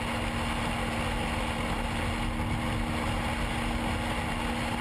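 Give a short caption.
Motorcycle engine running steadily at an even pitch through a loud, constant rush of noise.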